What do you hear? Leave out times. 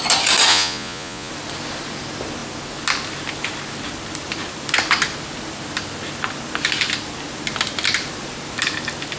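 Aluminium foil crinkling and a metal fork clicking in short crackles as a foil-wrapped roasted sweet potato is split open.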